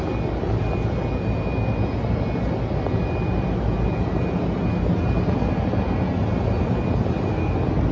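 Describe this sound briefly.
Subaru WRX STI's turbocharged flat-four boxer engine idling, a steady low exhaust rumble from its quad tailpipes in an underground car park.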